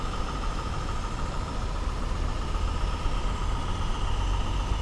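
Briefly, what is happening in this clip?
Mamod Boulton model diesel locomotive running steadily as it pulls a train of wagons.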